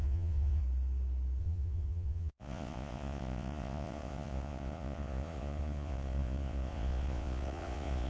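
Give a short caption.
Heavy diesel truck engine pulling up a steep dirt grade close by, a deep steady note whose pitch slowly sinks as the engine is loaded.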